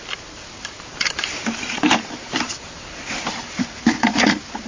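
Scattered light knocks, clicks and rustles of someone handling things while looking for tools, with a sharper knock about two seconds in and a quick cluster of knocks about four and a half seconds in.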